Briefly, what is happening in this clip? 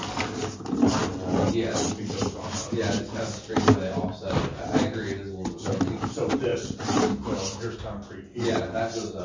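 Indistinct, unintelligible speech runs throughout, with scattered light knocks and handling noise.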